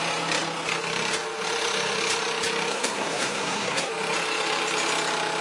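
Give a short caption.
The electric motor of a workshop power tool runs steadily.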